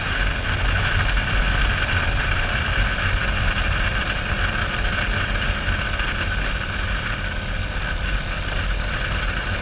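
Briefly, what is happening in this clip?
Motorcycle engine running steadily while riding a gravel road, under a constant low rumble of tyre and wind noise.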